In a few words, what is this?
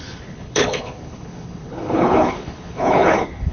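milk pitcher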